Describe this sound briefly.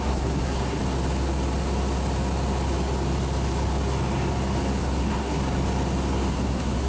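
Cessna 172's piston engine and propeller running with a steady drone, heard inside the cockpit.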